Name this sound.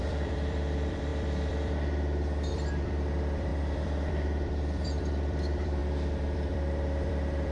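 excavator engine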